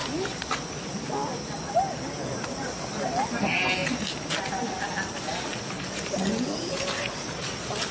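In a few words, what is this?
voices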